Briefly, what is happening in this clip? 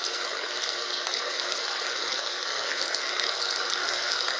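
Steady, loud hiss of falling rain.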